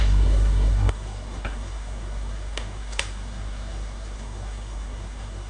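Steady electrical hum from the recording setup, loud for about the first second and then dropping to a lower level, with a few scattered sharp clicks, typical of a computer mouse or keyboard being used.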